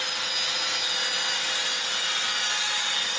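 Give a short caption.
Cordless plunge track saws, a Metabo and a HiKOKI 36 V, running on a guide rail while bevel-cutting framing timber: a steady motor and blade whine over the rasp of the cut.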